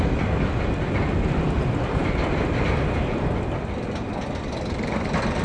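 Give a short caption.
Dive roller coaster train climbing a chain lift hill.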